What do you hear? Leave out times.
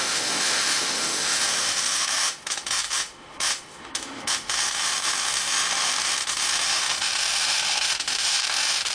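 Arc welding on a steel battery-rack frame.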